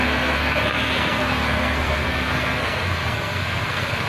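A vehicle engine idling steadily, a low hum under an even background noise, its pitch shifting slightly about three seconds in.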